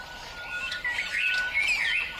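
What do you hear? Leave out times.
Many wild birds chirping and calling at once, with a few louder trilled phrases.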